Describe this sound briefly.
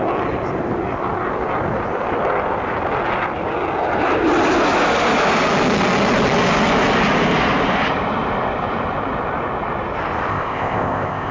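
Loud, continuous jet noise from an F-22 Raptor's twin Pratt & Whitney F119 turbofans as it manoeuvres overhead. The sound swells to its loudest and brightest.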